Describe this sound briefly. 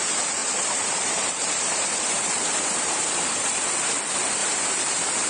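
Heavy rain pouring down on corrugated tin roofs and a waterlogged yard, with runoff streaming off the roof edges: a loud, steady hiss without a break.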